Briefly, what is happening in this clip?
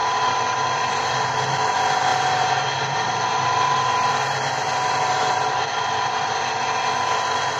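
Electric lapidary grinding machine running steadily, its spinning wheel grinding a gemstone cabochon held against it on a dop stick.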